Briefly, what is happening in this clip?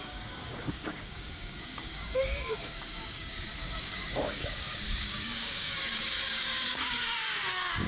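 Zip-line trolley running along the steel cable as a rider approaches and passes close by.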